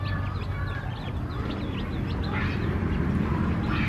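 Newly hatched ducklings and chicks peeping together: many short, high, falling cheeps overlapping one another, over a steady low rumble.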